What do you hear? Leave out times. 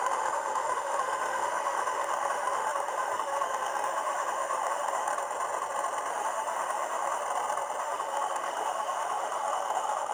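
OO gauge model Class 40 diesel locomotive running along the layout hauling a rake of model sliding-wall vans. A steady running sound whose pitch drifts slowly.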